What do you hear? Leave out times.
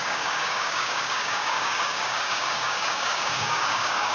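Model trains running on a layout: a steady whirr of small electric locomotive motors and wheels running along the track.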